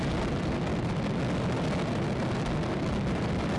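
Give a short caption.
Aerial fireworks barrage: many shells bursting in rapid succession.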